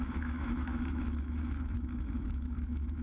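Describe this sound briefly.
Wind rushing over a handlebar-mounted action camera's microphone on a road bike at speed, with the rumble of tyres on asphalt; a loud, steady low roar.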